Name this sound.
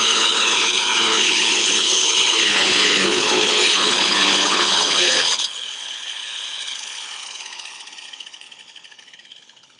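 angle grinder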